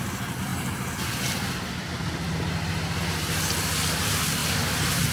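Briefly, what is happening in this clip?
Garden hose spray nozzle spraying water onto a car's tyre and wheel: a steady hiss and splash of water on rubber and metal. Underneath runs a steady low hum, like an engine idling.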